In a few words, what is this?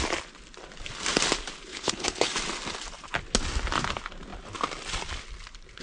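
rustling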